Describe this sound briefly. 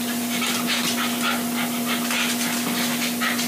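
Silky Terriers panting and scuffling as they play-fight on a blanket-covered dog bed, with many small ticks and rustles. A steady low hum runs underneath.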